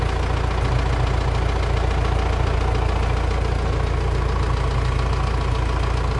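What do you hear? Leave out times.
Red farm tractor's engine idling steadily.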